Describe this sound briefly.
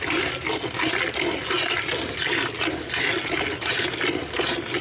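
Jets of milk squirting rhythmically into a steel bucket as a cow is milked by hand, the hands alternating in quick strokes.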